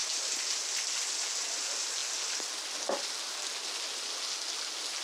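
Heavy rain falling steadily, a dense even hiss of drops on surfaces, with one brief tap about three seconds in.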